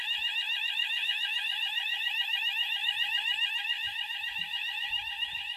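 Hochiki ESP addressable fire alarm sounders sounding continuously with a loud, fast-warbling tone: the system is in alarm after a manual call point test. Under it there are a few low knocks.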